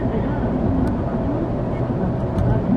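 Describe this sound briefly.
Steady road and engine rumble inside a moving car's cabin, with a voice talking over it.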